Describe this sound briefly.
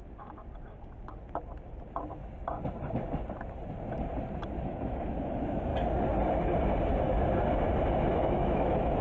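London Underground 1973 stock train running past on the Piccadilly line.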